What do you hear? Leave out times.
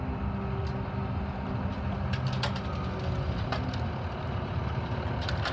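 Dump truck's diesel engine running under load while the hydraulic hoist raises the dump bed.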